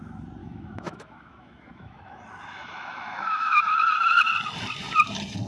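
Maruti Suzuki Baleno's tyres squealing under hard emergency braking. A wavering, high-pitched squeal builds from about two seconds in, then stops with a short sharp chirp near the end as the car comes to a halt.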